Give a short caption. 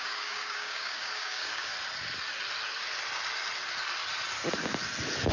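Athearn Blue Box GP60 HO-scale model locomotive running along sectional track, its small electric motor and gears whirring steadily.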